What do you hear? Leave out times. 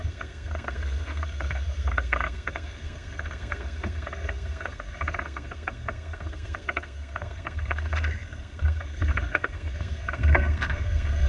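Suzuki SJ413 4x4 driving slowly over a rough, muddy trail: a low engine and drivetrain rumble with frequent small knocks and clatters from the body and suspension.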